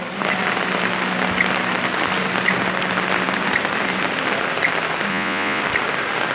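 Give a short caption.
Heavy rain falling steadily on a concrete street and rooftops, an even hiss.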